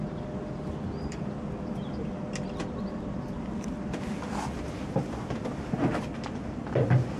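Steady outdoor background with faint bird chirps, broken by a few short knocks; the loudest is a double knock about six and a half seconds in. No helicopter rotor is heard.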